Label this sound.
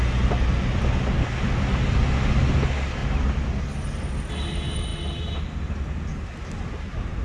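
vehicle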